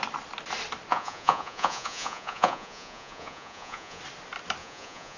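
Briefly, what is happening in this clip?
Scattered small plastic clicks, taps and scrapes as a hand works the plastic mounting bolt of a bidet seat fixed to a ceramic toilet.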